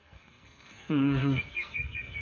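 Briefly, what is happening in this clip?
Small birds chirping in the background.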